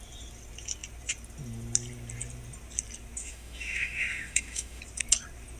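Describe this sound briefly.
A person chewing a mouthful of a soft bun sandwich: irregular wet mouth clicks and smacks, with a couple of short low hums.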